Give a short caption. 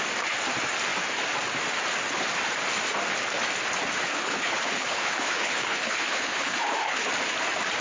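Steady hiss of falling rain, with scattered light ticks of drops.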